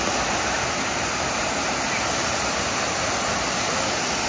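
A small waterfall cascading over a rock ledge into a pool: a steady rush of falling water.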